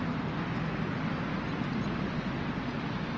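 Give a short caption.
Steady outdoor city ambience: a continuous low hum and hiss of distant traffic, with no distinct events.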